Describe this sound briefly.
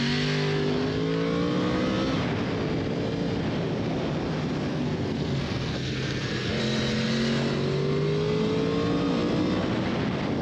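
2012 Yamaha YZF-R1's crossplane inline-four engine revving up hard, backing off and pulling up again several times, over a constant rush of wind noise.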